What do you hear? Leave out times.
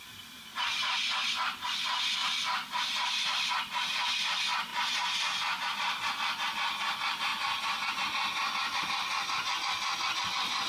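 HO-scale model train running past on the layout's track.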